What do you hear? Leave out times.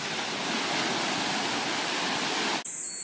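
Cicadas buzzing steadily in trees, a continuous high-pitched drone.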